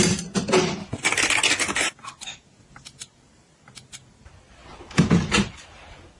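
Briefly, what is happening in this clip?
Clicks, taps, knocks and rustling from small objects being handled and set down, in short separate bursts with brief pauses, starting with a retro-style label maker being worked as its printed tape feeds out.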